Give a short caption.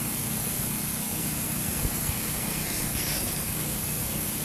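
Small homemade pulse motor with a magnet rotor and drive coil running steadily at full speed: a faint, even hum.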